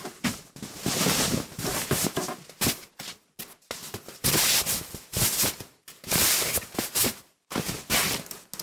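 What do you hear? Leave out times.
A pullover being put on: cloth rustling and rubbing in many short bursts, with brief silences between them.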